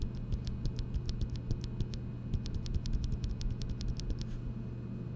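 A loose NovelKeys Cream linear switch, lubed with Krytox 205g0, pressed over and over by finger at the microphone: a quick, uneven run of faint clicks as the stem bottoms out and springs back, stopping about four and a half seconds in. The lube leaves it quiet.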